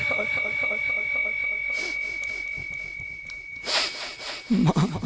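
Public-address feedback: a steady high whistling tone rings for about four seconds, then stops with a short noisy burst. A man's voice comes in briefly near the end.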